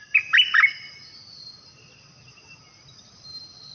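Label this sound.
bulbul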